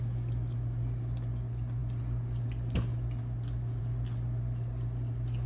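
A man chewing a mouthful of smokehouse fried chicken, with soft wet mouth clicks and squishes and one sharper click about two and a half seconds in, over a steady low hum.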